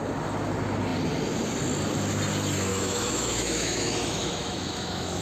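Hino car-carrier truck's diesel engine and tyres on the road as the loaded truck drives past: a steady low drone that swells around the middle and eases off near the end.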